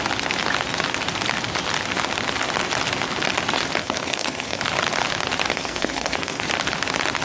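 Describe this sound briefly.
Steady rain falling, with many separate drops striking close by as sharp little ticks.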